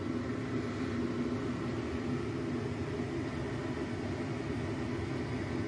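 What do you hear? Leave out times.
Steady mechanical hum with faint steady tones, like a running fan or appliance motor.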